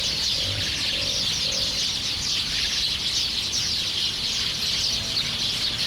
東里村, Fuli Township - Birdsong
After the rain, Birdsong, Traffic Sound
Zoom H2n MS +XY
Hualien County, Taiwan, 7 September, 18:06